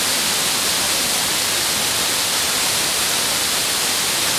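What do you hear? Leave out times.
FM radio receiver tuned to 56.4 MHz giving a steady hiss of static, with no programme audible: the long-distance F2-layer signal has faded down into the noise.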